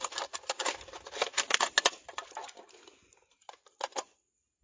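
Aluminium drink can being pried and cut open with a small blade: rapid scraping, clicking and crinkling of the thin metal, thinning to a few clicks and stopping abruptly about three and a half seconds in.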